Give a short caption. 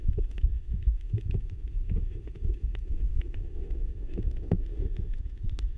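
Underwater sound picked up by a camera beneath the sea over a coral reef: a steady, muffled low rumble of moving water with scattered sharp clicks.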